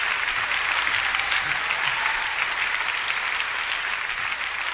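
Concert audience applauding, the clapping slowly dying down.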